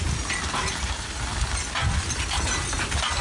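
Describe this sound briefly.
Horse-drawn riding plow pulled by three draft horses: frequent metal clinks and rattles from the plow and harness, with hooves clopping, over a steady low rumble.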